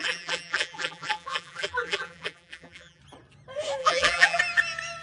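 High-pitched giggling laughter in a rapid string of short bursts, breaking into a long squealing laugh about four seconds in.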